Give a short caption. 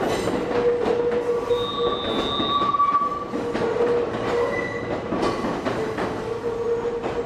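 Train moving slowly through a station, its wheels squealing on the rails in several drawn-out high tones that come and go, with sharp clicks as the wheels cross rail joints.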